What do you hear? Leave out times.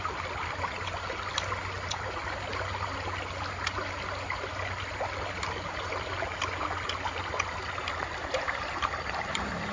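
Shallow stream running over rocks and pebbles: a steady rush of water with scattered small ticks.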